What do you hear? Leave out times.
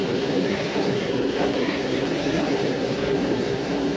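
Sea surf washing and churning against rocks below, a steady rushing noise that swells and eases a little without breaking off.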